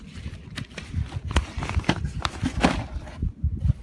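Scattered taps, clicks and rustling of paper and packaging as items are handled and unfolded.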